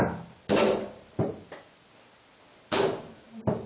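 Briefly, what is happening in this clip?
Mini basketball bouncing and striking a small wall-mounted hoop's backboard and rim: about eight sharp knocks with short ringing tails.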